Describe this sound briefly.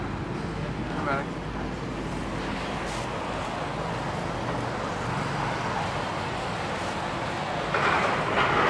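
Roadside street ambience.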